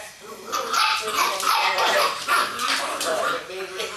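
Small dogs yipping and barking as they play, a quick run of short calls.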